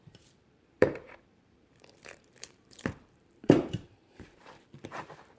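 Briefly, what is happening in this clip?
Hands kneading a stiff flour-and-water dough in a bowl: irregular knocks and crackling, crumbly rustles as the dough is pressed and pushed around.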